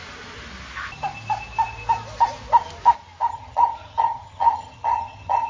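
An animal calling in a long, even series of short notes, about two to three a second, starting about a second in, with a faint thin high tone under parts of it.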